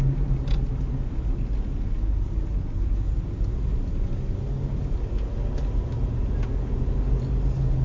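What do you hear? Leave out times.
Toyota Rush running along a rough unlit road, heard inside the cabin as a steady low engine and tyre rumble.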